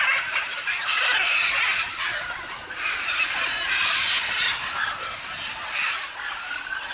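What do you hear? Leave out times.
A flock of parrots and macaws squawking and screeching together: a dense, overlapping chorus of short, harsh calls with no let-up.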